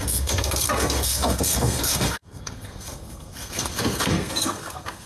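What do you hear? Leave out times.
Hand tools and metal parts knocking and clanking as seat-mount bolts are worked loose on a UTV frame.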